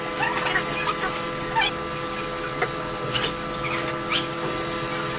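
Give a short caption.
Graphite pencil scratching in short strokes on paper over a clipboard, with many brief high squeaky chirps scattered through and a steady electrical hum underneath.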